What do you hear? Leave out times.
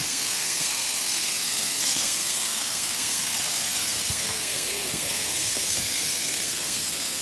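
Waterfall rushing in a steady, even hiss of falling water.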